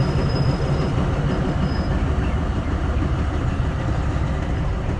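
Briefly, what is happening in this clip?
Diesel-electric locomotive engine running with a steady low hum, growing louder for a while mid-way as the train moves off with its coaches rolling along the rails.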